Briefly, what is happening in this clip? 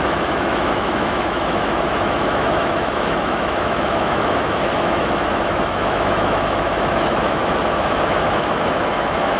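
Diesel train engines running at a station.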